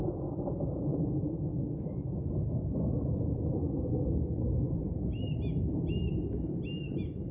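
Long rolling thunder from an approaching squall line: a continuous low rumble that swells and eases and tapers off slightly near the end.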